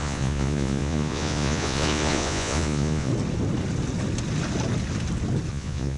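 Wind buffeting the microphone with a dense, gusty rumble, over sea waves washing against the rocks; a louder wash of surf swells about one and a half to two and a half seconds in.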